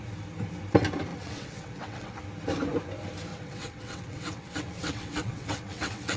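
Small clicks and light scraping of hand tools working on a circuit board: one sharp click about a second in, then a run of quick irregular ticks and scrapes, over a steady low electrical hum.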